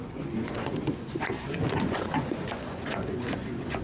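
Magic: The Gathering cards being handled at a table: a string of irregular short clicks and taps as cards are picked up and laid down, one sharper snap about one and a half seconds in.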